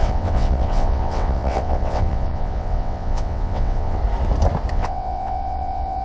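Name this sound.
hand tool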